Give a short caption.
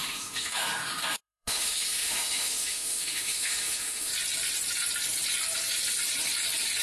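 Martabak deep-frying in hot oil in a wok.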